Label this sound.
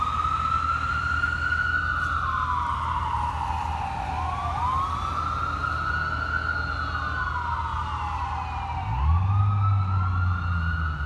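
siren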